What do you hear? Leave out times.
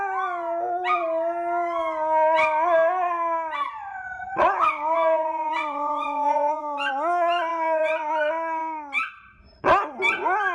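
A husky and a pharaoh hound howling together.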